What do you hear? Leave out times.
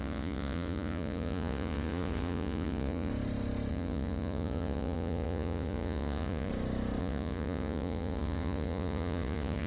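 ATV engine running under throttle while it is ridden through snow, its note rising and falling with the throttle.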